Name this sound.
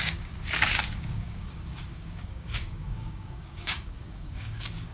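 rustling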